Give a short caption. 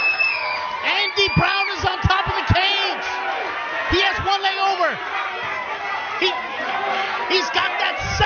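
Wrestling crowd cheering and shouting, many voices at once.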